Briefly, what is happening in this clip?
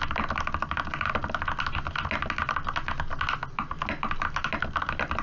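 Fast, continuous typing on a modded TM680 mechanical keyboard with hand-lubed, filmed Gateron Pro Milky Red linear switches and PBT XDA-profile keycaps.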